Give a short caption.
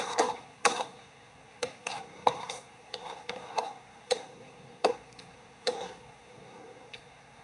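Metal spoon and fork clinking and scraping against a ceramic bowl in a quick series of sharp clicks.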